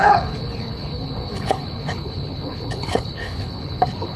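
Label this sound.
rooster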